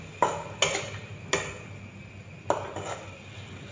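Metal spatula scraping and knocking against a metal kadhai while stirring thick masala paste, about five sharp clinks spread over three seconds.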